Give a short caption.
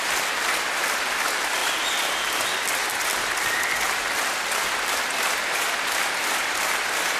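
Concert-hall audience applauding.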